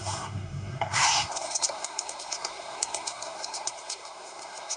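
Light scraping and scattered small sharp clicks of things being handled in a kitchen, over a faint steady hum; a lower hum cuts off about one and a half seconds in.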